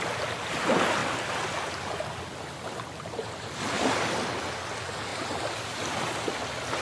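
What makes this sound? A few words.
ocean waves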